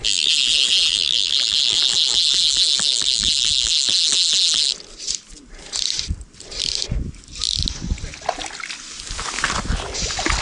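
Fly reel's click ratchet buzzing steadily for about five seconds and stopping abruptly, followed by a few short zips of fly line being stripped in by hand, with low handling knocks near the end.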